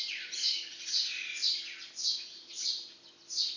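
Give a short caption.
A bird calling over and over.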